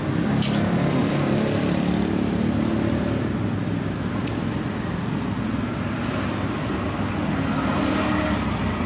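Steady road traffic noise from passing vehicles, swelling slightly a couple of times.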